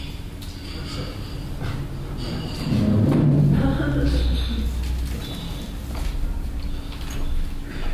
osnabrück, hotel westermann, fruestuecksraum
project: social ambiences/ listen to the people - in & outdoor nearfield recordings
hotel westermann, koksche strasse